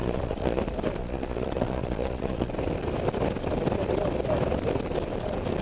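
Honda Silver Wing cruising at road speed: a steady mix of engine drone and wind rush, with no change through the stretch.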